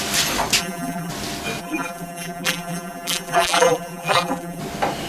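A few sharp metallic clicks and knocks from hands setting up at a milling machine, loudest in a quick cluster about three seconds in. Under them runs a faint steady hum.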